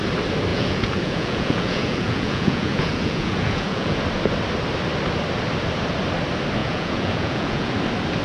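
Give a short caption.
A steady, loud rushing noise with a few faint knocks.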